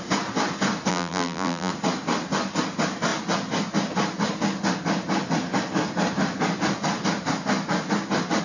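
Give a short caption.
GWR Hall class two-cylinder 4-6-0 steam locomotive under way.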